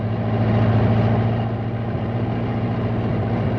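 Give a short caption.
Diesel locomotive horn sounding the grade-crossing signal: two long blasts, a short one.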